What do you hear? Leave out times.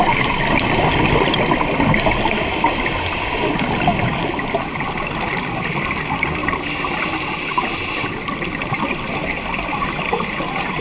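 Underwater reef noise picked up through a GoPro Hero 3's waterproof housing: a steady crackling hiss with a few sharp clicks.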